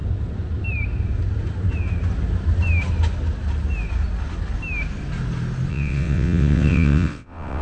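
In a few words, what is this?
crossing signal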